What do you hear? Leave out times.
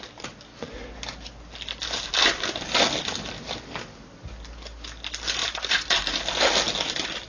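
Foil wrappers of football trading-card packs crinkling and tearing as they are ripped open by hand, in irregular rustling bursts.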